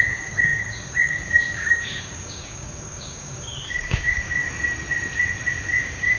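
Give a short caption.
Forest insects.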